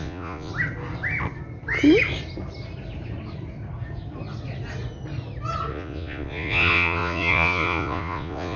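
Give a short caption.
Birds calling in an aviary.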